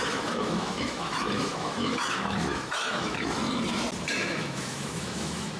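Domestic pigs grunting in a pig house, a busy run of short, irregular grunts that thins out about four seconds in.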